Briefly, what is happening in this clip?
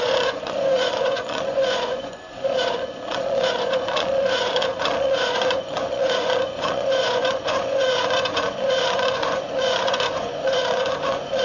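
Bridgeport milling machine taking a slotting cut in 4140 steel with a 3/16-inch disc milling cutter.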